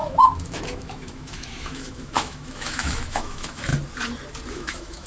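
Domestic pigeons cooing, a couple of short coos in the first half-second. After that only faint scattered taps and shuffles in the loft.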